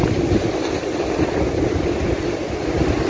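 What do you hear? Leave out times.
Wind buffeting the microphone over a steady wash of sea surf.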